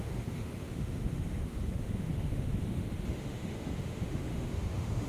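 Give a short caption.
Wind buffeting the microphone in gusts over a steady rush of river water churning and spilling below a concrete structure.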